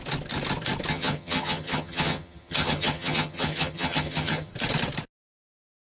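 Typewriter typing: a fast run of key strikes, with a short break about two and a half seconds in, cutting off suddenly a little after five seconds.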